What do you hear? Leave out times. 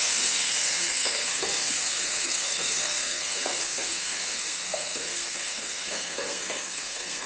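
Green peas sizzling in hot spiced oil in a frying pan as they are stirred in with a wooden spatula: a steady hiss that slowly fades.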